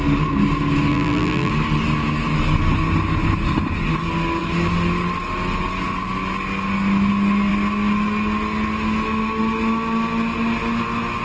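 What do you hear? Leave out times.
Touring race car's engine, heard from inside the stripped cabin, running hard at high revs.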